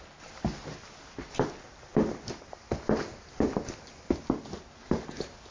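Footsteps of stiff La Sportiva Baruntse double mountaineering boots on a hardwood floor: short, uneven knocks, two or three a second.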